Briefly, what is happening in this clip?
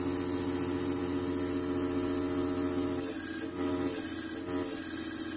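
Genco diesel pump test bench running a VE rotary injection pump through its drive coupling: a steady mechanical whine.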